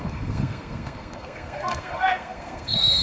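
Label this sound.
whistle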